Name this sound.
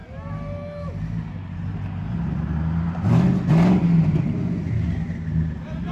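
car engine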